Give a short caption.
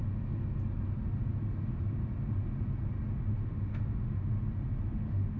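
Steady cabin noise of an Airbus A350-900 descending, heard from a window seat beside the wing: a deep, even rumble of airflow and the Rolls-Royce Trent XWB engines.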